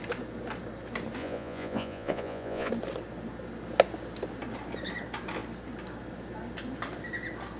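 Scattered light ticks and clicks of pets moving about a linoleum kitchen floor, with one sharp click about four seconds in and a few soft, short cockatiel chirps.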